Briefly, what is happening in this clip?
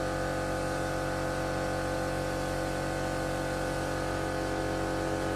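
An air compressor runs steadily under the hiss of a compressed-air spray gun spraying the wall.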